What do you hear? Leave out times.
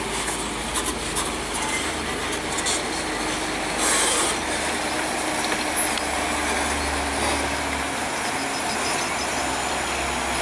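Heavy logging trucks loaded with logs rolling past on a rough dirt road, their diesel engines running low and steady, with occasional clanks and rattles from the chassis and load.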